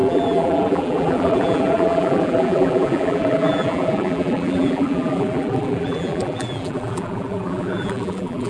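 A distant engine drones steadily with a low, even hum and slowly fades. Faint short high chirps recur every second or so, and a few light clicks come near the end.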